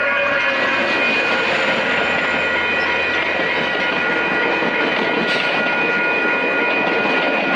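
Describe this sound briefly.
A VIA Rail F40PH diesel locomotive and its stainless-steel passenger cars passing close by.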